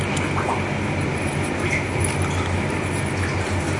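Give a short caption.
Small clay pots clinking against each other a few times as they are handled in a heap, over a steady low hum.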